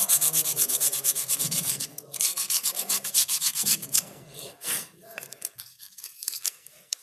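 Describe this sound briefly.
Sandpaper scrubbing in quick back-and-forth strokes over an e-scooter's drum brake, cleaning off the carbon buildup that makes the drum brake noisy.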